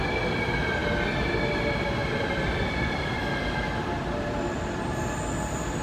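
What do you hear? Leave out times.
New Taipei Metro Circular Line train pulling into a station: the whine of its electric traction drive falls steadily in pitch as it brakes, over rolling noise.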